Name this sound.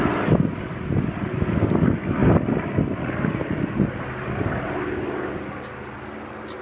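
airplane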